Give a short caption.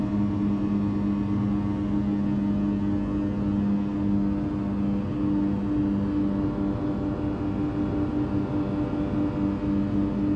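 Disc screen running steadily, its rotating disc shafts screening wet sawdust, with a constant machine hum of two low tones and fainter higher whine above.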